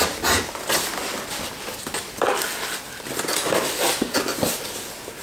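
Cardboard box being opened and handled by hand: scattered rustles, scrapes and taps of the card flaps, a little louder about two and a half and three and a half seconds in.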